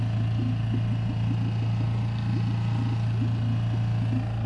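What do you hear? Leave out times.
Honda four-stroke outboard motor running steadily at slow trolling speed, a constant low hum.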